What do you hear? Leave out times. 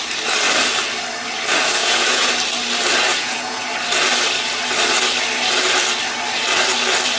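Canister vacuum cleaner motor and impeller running submerged, with water just above the intake.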